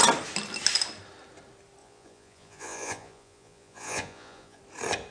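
A marking tool scratching across a wooden workpiece to mark a joint's depth line: a quick run of short strokes at the start, then three single short strokes about a second apart.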